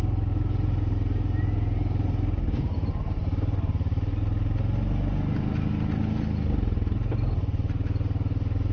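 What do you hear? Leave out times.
Honda Pioneer 520 side-by-side's single-cylinder engine running steadily under way, its pitch shifting a little with throttle.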